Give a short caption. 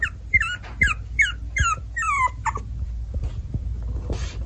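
Six-and-a-half-week-old puppy whimpering.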